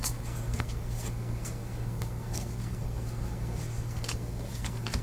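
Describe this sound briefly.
Baseball trading cards being flipped through by hand, with faint, scattered clicks and slides of card stock over a steady low hum.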